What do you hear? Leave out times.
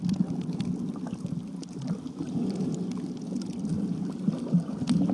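Muffled underwater sound picked up by an iPhone sealed in a waterproof case: water moving and gurgling around the case, with many scattered sharp clicks.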